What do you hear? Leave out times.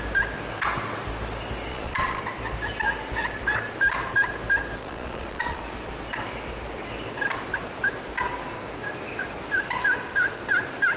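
Turkey calling: series after series of short, evenly spaced notes, many starting on a lower note, with sharp clicks scattered among them.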